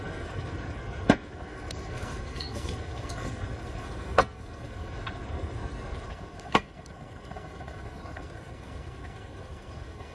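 Wood fire burning in an open stone hearth: a low steady rumble broken by sharp single cracks every two or three seconds.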